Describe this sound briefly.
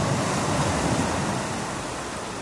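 Ocean surf: waves breaking and washing in.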